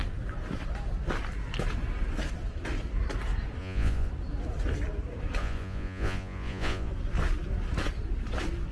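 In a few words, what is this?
footsteps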